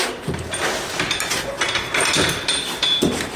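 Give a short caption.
Hand block sanding of a car trunk lid's primer surfacer with 220-grit paper on a sanding block.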